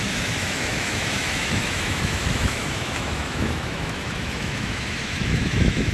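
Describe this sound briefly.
Wind gusting on a phone's microphone, irregular low rumbles over a steady street hiss in falling snow.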